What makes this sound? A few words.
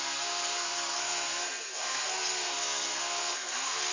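chainsaw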